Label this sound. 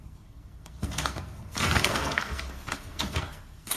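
food bowl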